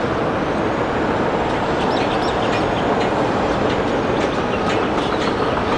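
Airbus A330's twin Rolls-Royce Trent 700 jet engines running at taxi power, a steady rumble as the airliner taxis.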